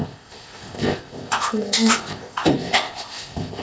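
Spoons and crockery clinking at a table meal: a spoon against a bowl and mugs set down, a few sharp clinks in the second half, with low voices in the background.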